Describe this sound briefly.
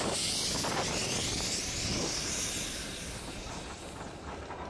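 Passenger train running on a steam heritage line, heard from an open carriage window: wheels rumbling and clicking over the rail joints.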